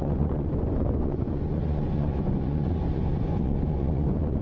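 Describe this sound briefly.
Bass boat running fast on open water: loud wind rush on the microphone over the steady hum of its outboard motor.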